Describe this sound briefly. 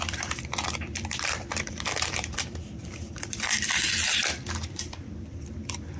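Foil Pokémon booster pack wrapper being torn open and crinkled: a run of short sharp rips.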